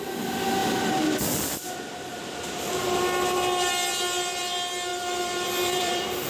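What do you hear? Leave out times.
Indian Railways WAG7 electric freight locomotive passing at speed, its horn sounding in several long blasts, the later ones fainter as it moves away. Under and after the horn comes the steady running noise and clatter of the container wagons' wheels on the rails.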